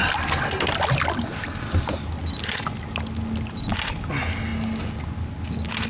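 Water splashing as a hooked fish is lifted out on a butterfly jig, then three sharp knocks as the fish and tackle are handled against the boat, over the steady low hum of the boat's engine.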